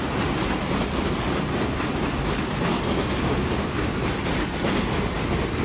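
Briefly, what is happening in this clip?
New York City 6 subway train running over an elevated steel structure overhead: a loud, steady rumble of wheels on rails.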